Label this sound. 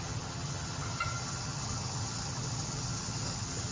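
goose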